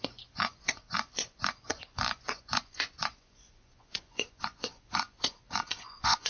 Hand pump oil can squirt 02
Recorded on a Zoom H1n recorder. I squeeze the handle on the oil can and it sputtered oil out.
Lubricants, Metal, Grease, Oiler, Spout, Gun